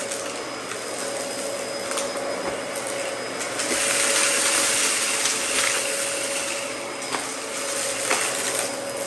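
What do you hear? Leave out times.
Dyson DC14 upright vacuum running with a steady hum, its brushroll crunching and rattling as it picks up small scattered debris from carpet and concrete.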